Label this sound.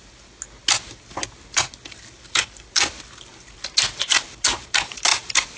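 slime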